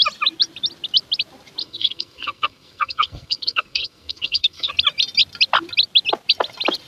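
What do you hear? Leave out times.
Newly hatched chicks peeping constantly in quick, high cheeps, overlapping sharp taps of beaks pecking feed off a metal plate.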